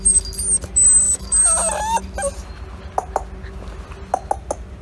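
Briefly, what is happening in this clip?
A person whistling short calls.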